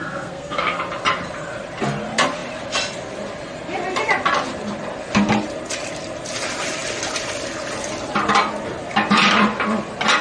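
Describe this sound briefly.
Metal cooking pots and utensils clanking and knocking, with some liquid sloshing, over a steady background hum.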